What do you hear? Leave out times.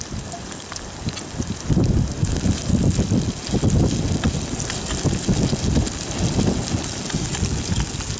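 Sliced onions and green chillies frying in oil in a kadai, with a steady sizzle and a few sharp clicks of the metal spoon against the pan as they are stirred. An irregular low rumble runs beneath.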